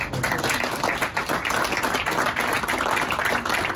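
A room of people applauding, many hands clapping densely together after a speech.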